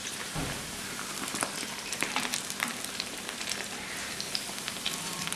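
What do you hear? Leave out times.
Aval vada fritters deep-frying in hot oil in a non-stick kadai: a steady sizzle with many scattered crackles, as a spoon turns them in the pan.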